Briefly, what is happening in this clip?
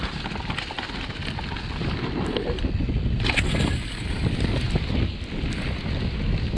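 Wind buffeting the microphone of a helmet or chest camera while a Giant Reign full-suspension mountain bike rides fast down a dirt trail covered in wet leaves: tyres rolling, with many scattered knocks and rattles from the bike over roots and bumps.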